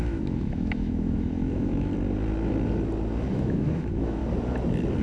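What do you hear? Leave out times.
Honda 450 motocross bike's single-cylinder four-stroke engine revving hard, its pitch climbing and dropping again and again through the gears and off the throttle, with rattle and wind noise from the bike-mounted camera.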